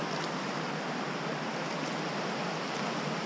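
Creek water running, a steady rush of moving water.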